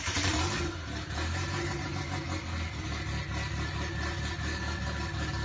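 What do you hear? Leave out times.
A Toyota pickup's engine is started.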